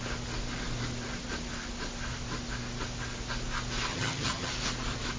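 Gua sha scraping tool stroking across the skin of a back: soft, quick, scratchy strokes, about three a second.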